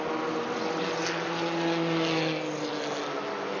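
Small open-wheel racing car's engine running at a steady speed, a humming note whose pitch sinks slowly over a few seconds.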